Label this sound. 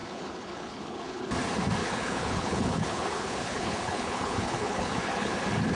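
wind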